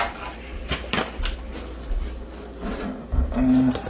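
Scattered light clicks and taps of hand-handled hobby parts, about half a dozen over the first two and a half seconds.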